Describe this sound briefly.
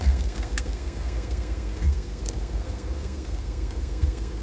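Close-miked sulcata tortoise eating papaya.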